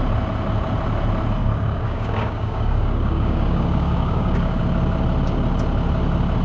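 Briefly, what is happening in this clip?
Roll-off truck's engine running steadily on the road.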